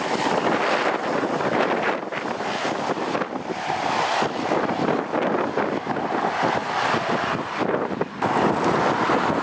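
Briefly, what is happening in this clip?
A Cessna 208 Grand Caravan single-engine turboprop touching down and rolling out along the runway, heavily overlaid by gusty wind buffeting the microphone.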